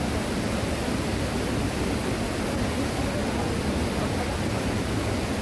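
Cheonjiyeon Falls, a 22-metre waterfall, pouring into its plunge pool: a steady, even rush of falling water.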